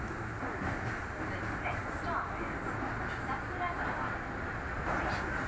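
Subway train running out of a station into the tunnel: a steady low rumble of wheels on rail and traction motors, heard from the front of the car.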